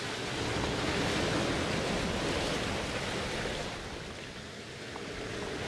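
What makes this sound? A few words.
water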